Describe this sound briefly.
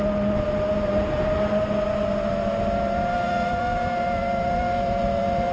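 Nazgul Evoque F5 quadcopter's four brushless motors and propellers whining steadily in flight.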